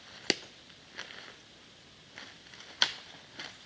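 Footsteps through dry leaf litter and twigs on a forest floor, with a few sharp cracks of snapping sticks: about half a second in, at three seconds and just before four.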